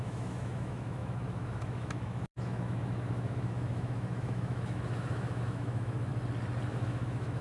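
Tugboat Kaita Maru's diesel engines running underway, a steady low drone, with a brief total dropout about two and a half seconds in.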